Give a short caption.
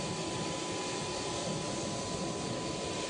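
Aircraft turbine engine running on the apron: a steady dense noise with a thin, high, steady whine running through it.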